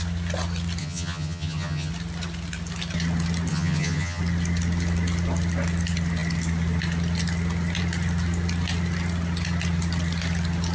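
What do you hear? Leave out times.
Rain dripping: irregular drops ticking and pattering over a faint hiss, with a steady low hum underneath.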